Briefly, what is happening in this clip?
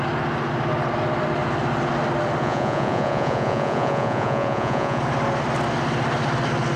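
Union Pacific diesel freight locomotives working under load as they pull a mixed freight upgrade, the engines droning steadily and growing louder as the train approaches.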